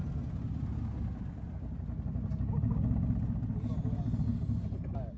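Chevrolet pickup truck engine running as the truck drives up and pulls in, a steady low rumble that grows louder about two and a half seconds in and stops suddenly near the end.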